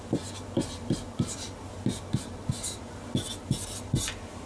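Marker pen writing numbers on a whiteboard: about a dozen short, irregular taps and scratches as each digit is stroked onto the board.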